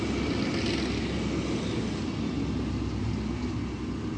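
Class 73 electro-diesel locomotives hauling a test train away on diesel power: a steady engine drone under the rumble of coaches rolling past close by.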